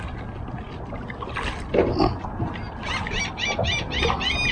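A rapid series of high-pitched animal calls, about five a second, starting a little past halfway; the last few notes are longer, each rising and then falling in pitch.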